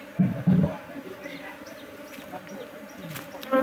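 Honeybees buzzing around an open wooden beehive, a faint steady hum, with two sharp wooden knocks about half a second in as the hive's wooden lid is set down on the box.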